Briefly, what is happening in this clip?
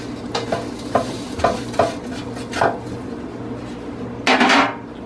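Scraping and clinking as dried, crumbled seasoning is scraped off a metal baking sheet into a small blender cup, with knocks of the cup and its blade lid being handled.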